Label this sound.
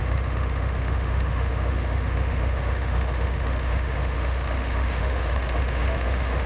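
tractor engine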